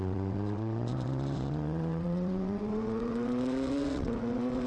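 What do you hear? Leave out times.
Suzuki GSX-R1000 K7's inline-four engine running loud at racing speed from onboard the bike, with steady wind rush on the microphone.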